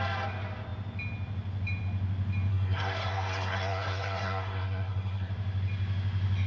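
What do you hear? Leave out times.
Air horn of an approaching EMD SD40-2 diesel locomotive sounding six blasts, long and short mixed.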